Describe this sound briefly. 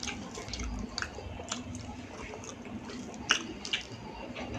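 Fingers mixing cooked rice with kadhi on a brass plate: soft wet squishing with scattered small clicks.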